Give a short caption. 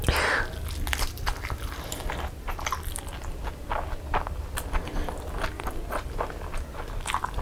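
Close-miked chewing and biting of fried sunny-side-up eggs: wet mouth clicks and smacks with soft crunches from the crisp fried edges, going on unevenly throughout.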